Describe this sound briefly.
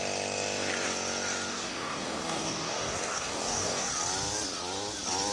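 Gas string trimmer engine running, revving up and down in quick repeated blips as it cuts.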